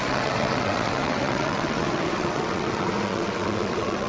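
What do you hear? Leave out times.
Valtra T190 tractor's six-cylinder diesel engine running steadily under load as it pulls a plough through heavy wet soil, over a wide rushing noise of the tractor and the turning earth.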